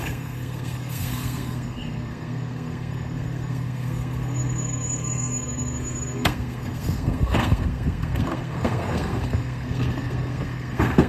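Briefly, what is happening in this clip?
Battle Motors garbage truck idling with a steady low hum.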